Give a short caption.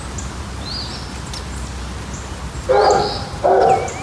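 A songbird chirping repeatedly in the background.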